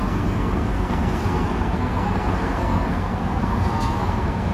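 Steady low rumble of vehicle traffic on a city street.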